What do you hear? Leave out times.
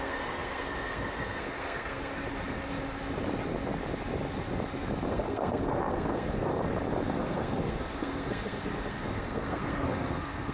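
Airbus A300 freighter's jet engines running at low, taxiing power.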